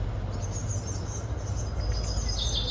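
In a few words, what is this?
bird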